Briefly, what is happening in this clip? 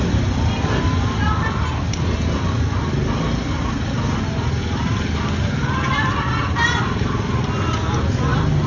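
Background chatter of voices over a steady low rumble of vehicle engines running.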